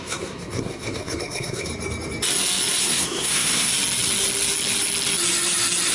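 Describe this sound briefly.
Handheld rotary tool grinding the steel edges of a hatchet head with small abrasive stones, throwing sparks.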